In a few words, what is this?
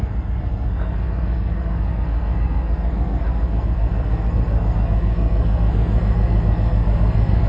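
diesel locomotive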